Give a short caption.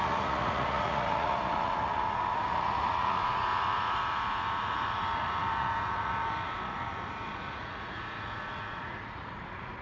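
Lufthansa Boeing 747-400's four turbofan engines at takeoff thrust: a loud whine of several close tones that fades as the jet lifts off and climbs away.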